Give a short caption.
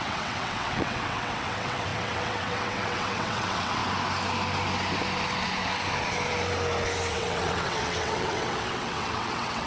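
Steady hiss of highway traffic.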